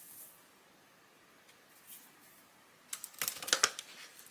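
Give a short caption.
Sugar pouring from a small bowl onto flour in a plastic mixing bowl, a brief soft hiss.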